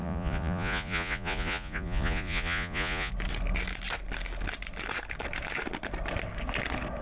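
Foil wrapper of a 2009-10 Panini Classics basketball card pack being torn open and crinkled by hand: dense crackling from about half a second in until about six and a half seconds in.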